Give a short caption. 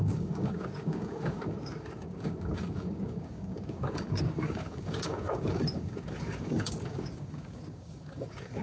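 Electric F-150 Lightning Switchgear driving hard over a muddy dirt trail, heard inside the cab: a low rumble of tyres and suspension with scattered sharp knocks of mud and stones hitting the body.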